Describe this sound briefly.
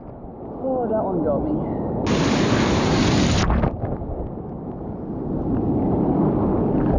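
Wind buffeting the microphone over the rush of surf as a kayak is paddled out through breaking waves.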